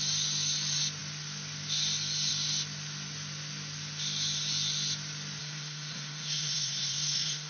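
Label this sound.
belt grinder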